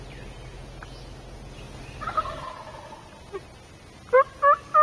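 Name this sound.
turkey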